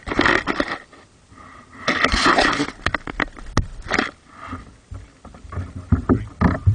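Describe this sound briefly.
Kayak being paddled on the water, picked up by a camera on the bow.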